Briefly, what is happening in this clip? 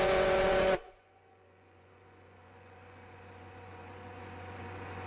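Steam whistle of the JNR Class C61 steam locomotive C61 20 giving one long blast of several pitches sounding together.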